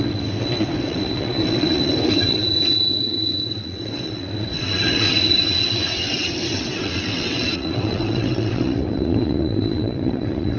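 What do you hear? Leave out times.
Loaded container flatcars of a freight train rolling past close by: a steady rumble of steel wheels on the rails.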